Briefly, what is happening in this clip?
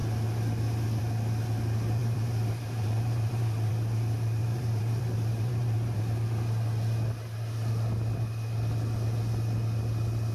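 Motorboat engine running steadily at speed while towing a tube, a continuous low drone with the hiss of the wake and wind over it.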